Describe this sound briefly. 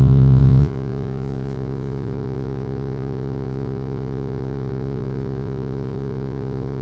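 Wacker Neuson RD12 ride-on vibratory roller's 24-horsepower Honda V-twin engine running steadily as the roller drives.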